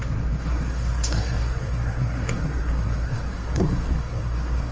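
A handful of light, sharp clicks and taps spaced irregularly, about half a second to a second apart, from hands handling hard plastic card cases and a computer mouse, over a steady low hum.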